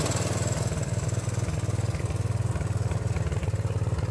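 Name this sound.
ATV engine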